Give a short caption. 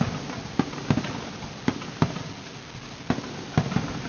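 Aerial firework shells bursting at a distance.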